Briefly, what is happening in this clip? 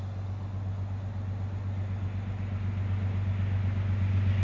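Amtrak GE B32-8WH diesel locomotive approaching with its engine drone growing louder.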